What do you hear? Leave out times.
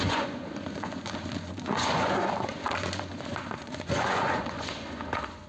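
Hands squeezing and crumbling dry cement clumps and powder: an irregular run of gritty crunches and crackles.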